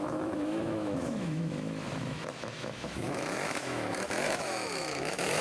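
A BMW 1 Series hatchback accelerates away in the first second, its engine note rising and then dropping. A Mercedes C63 AMG coupe's V8 then revs several times in quick rises and falls as it pulls past, loudest near the end.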